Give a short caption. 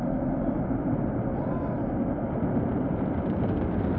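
Antares rocket's two AJ-26 first-stage engines running at liftoff: a steady, deep rumbling roar.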